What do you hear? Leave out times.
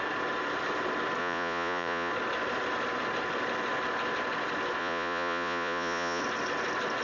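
Metal lathe running steadily while the tool squares a shoulder on a 4140 steel bar, with several steady tones.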